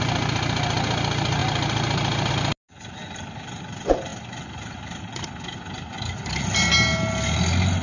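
Heavy diesel engine of a mobile crane running steadily, cut off abruptly about two and a half seconds in. After it, engine sound at a distance, a single sharp click, and a short steady pitched tone near the end.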